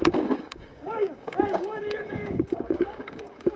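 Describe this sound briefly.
Men shouting, words unclear, with scattered gunshots.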